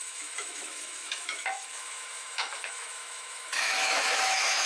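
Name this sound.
wood lathe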